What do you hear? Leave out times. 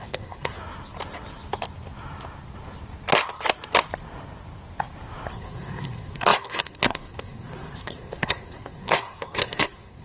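Nerf foam blasters firing.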